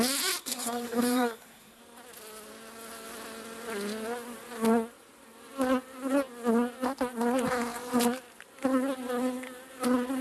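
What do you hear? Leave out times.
Honeybees buzzing close to the microphone at an open hive.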